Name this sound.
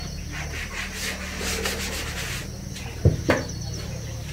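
whiteboard eraser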